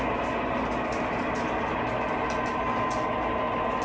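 O scale model train running on the layout track: a steady rolling rumble with faint clicks from the wheels.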